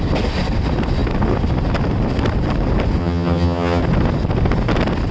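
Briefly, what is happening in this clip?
Wind buffeting the microphone at the open window of a moving passenger train, over the train's steady running rumble.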